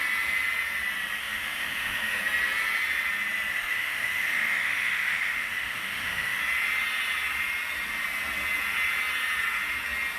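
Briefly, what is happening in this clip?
Electric machine polisher with a foam pad running steadily on car paint. It makes a steady whine that wavers gently in pitch over a hiss, spreading a nano-polish prep polish before a ceramic coating.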